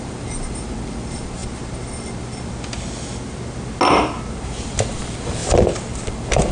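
Glassware and small objects handled on a table: short knocks and glass clinks, led by one louder, sharper hit about three and a half seconds in.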